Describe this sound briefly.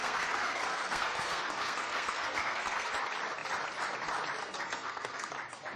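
A large audience applauding in a hall.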